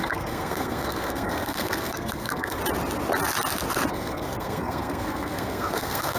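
Gloved hands working soil and a small glass bottle in a dig: scattered sharp clicks and crackles with short bouts of scraping.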